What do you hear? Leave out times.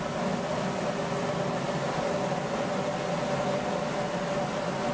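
Machinery running steadily with a constant hum, a single held tone over an even noise that does not change.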